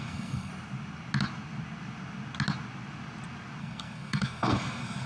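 Computer mouse clicking: single clicks about 1.1 and 2.4 seconds in, then a quick cluster of clicks near the end.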